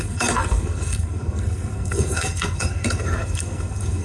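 Fork and plate at a meal: scattered light clicks and taps, one sharper about half a second in and a quick run of them between two and three seconds, over a steady low hum.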